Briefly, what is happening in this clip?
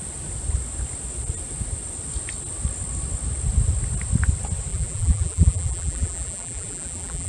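A steady, high-pitched chorus of insects droning without a break.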